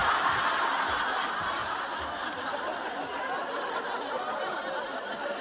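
Studio audience laughing at a punchline: a loud burst that slowly dies away over several seconds.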